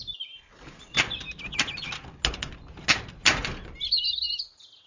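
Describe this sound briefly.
Birds chirping over knocks and clatter of small plastic toy parts being handled and set down on a hard plastic surface.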